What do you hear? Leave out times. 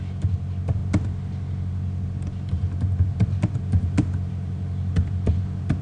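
Typing on a computer keyboard: irregular key clicks in short runs, over a steady low hum.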